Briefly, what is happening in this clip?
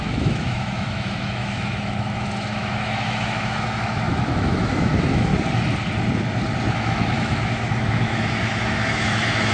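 Combine harvester running steadily while harvesting, a constant engine and machinery drone.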